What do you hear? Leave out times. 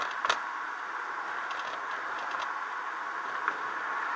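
Steady road and engine noise inside a moving car's cabin, a constant hiss, with a few light clicks here and there.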